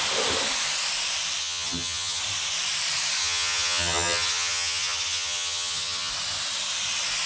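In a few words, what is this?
spray gun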